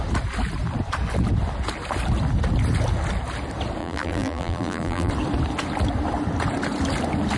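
Wading footsteps splashing through shallow river water, an irregular run of splashes and sloshes, with wind rumbling on the microphone.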